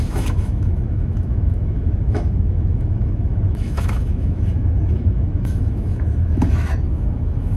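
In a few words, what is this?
book pages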